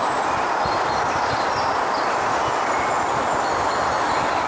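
Steady outdoor background hiss in woodland, with faint, short bird chirps scattered through it.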